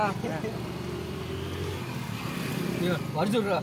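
A motor vehicle's engine running steadily with a low hum, heard alone for about three seconds between bursts of men talking.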